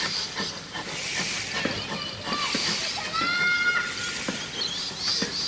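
Steam locomotive standing with steam hissing steadily, a few light knocks, and a short, flat, high-pitched call about three seconds in.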